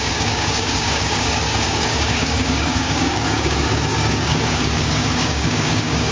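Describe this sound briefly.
1998 Pontiac Trans Am's LS1 V8 started up after a short steady tone.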